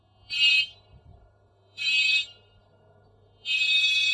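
The KuKirin G2 Max e-scooter's electric horn sounding pretty loud and high-pitched: two short beeps about a second and a half apart, then a longer held blast starting near the end.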